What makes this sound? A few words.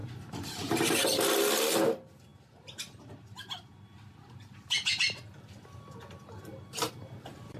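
cordless drill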